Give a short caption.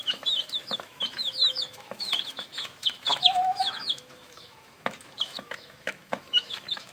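A brood of young chicks peeping constantly in rapid, high calls.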